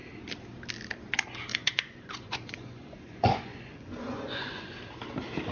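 Small clicks and taps of things handled on a kitchen counter, with one louder sudden knock about three seconds in.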